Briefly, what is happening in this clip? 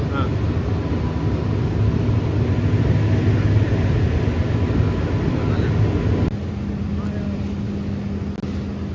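Steady low drone of running factory machinery around a wood-fired steam boiler.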